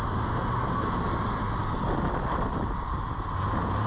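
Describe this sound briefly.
Snowmobile engine running under way.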